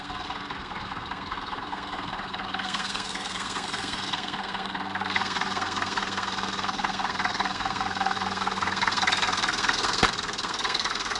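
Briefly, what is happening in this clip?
1963 McCormick International Farmall B-450 tractor's four-cylinder diesel engine idling steadily.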